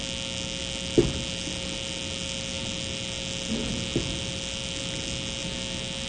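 Steady electrical mains hum at a low level, with a few faint, short knocks about a second in and again near the middle.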